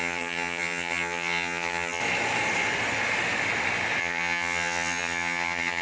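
Steady hum and hiss of running machinery, with a faint steady whine over it.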